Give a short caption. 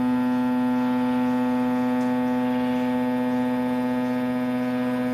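Stepper motors of a MIDI CNC router driving an axis during homing: a steady electric whine.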